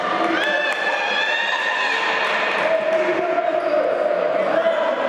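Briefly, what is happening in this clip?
A handball bouncing on the hardwood floor of a sports hall as players dribble during play, with voices echoing through the hall.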